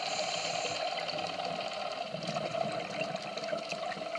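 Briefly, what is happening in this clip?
Underwater sound of a scuba dive: a steady watery hum.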